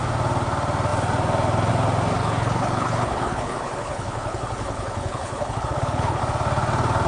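Yamaha R15 V4's single-cylinder engine running at low speed while the bike is ridden down a narrow lane. The engine level dips slightly about halfway through, then slowly rises again toward the end.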